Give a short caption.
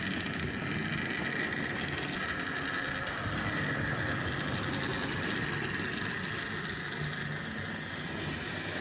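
Tri-ang R.153 saddle tank model locomotive running under power, its small electric motor and gears whining steadily, with the wheels rattling along the track.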